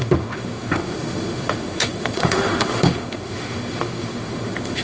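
Steel lineman's pliers clicking against a small metal spade terminal as it is squeezed tighter to grip the battery tab. Several separate sharp clicks and ticks, the loudest just after the start and about three seconds in.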